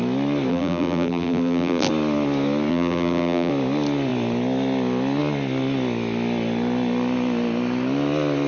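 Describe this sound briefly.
Enduro motorcycle engine running under way, its pitch rising and falling with the throttle.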